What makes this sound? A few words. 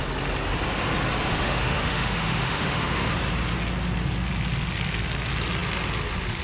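pickup truck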